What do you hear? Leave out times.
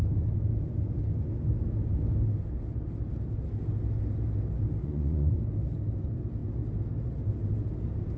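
Steady low rumble of road noise from a car driving at highway speed on a snow-covered road, heard from inside the cabin.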